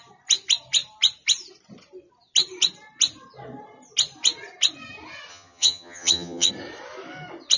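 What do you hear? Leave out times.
Caged siri-siri kecil songbird singing hard.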